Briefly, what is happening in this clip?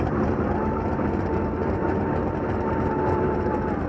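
Sherp ATV's diesel engine running steadily.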